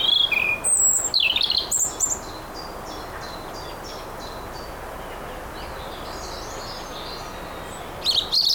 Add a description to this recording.
Birds near Grande Halle, Colombelles, France, Zoom H6